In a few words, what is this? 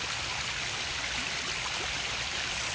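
waterfall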